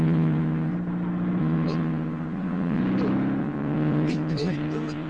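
Car engine running steadily under way, a low droning hum whose pitch creeps up slightly in the second half.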